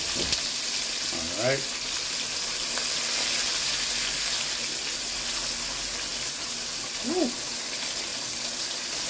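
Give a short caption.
Flour-battered snapper steaks deep-frying in hot oil, a steady sizzle.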